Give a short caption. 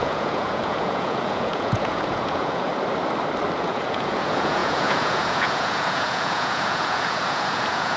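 Steady rushing of running water in rain, shifting in tone a few times, with a few faint taps standing out.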